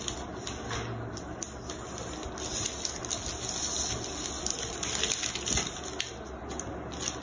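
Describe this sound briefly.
Brown pattern paper rustling and crackling under the hands, with a marker scratching along a metal ruler as lines are drawn. Steady, with many small clicks throughout.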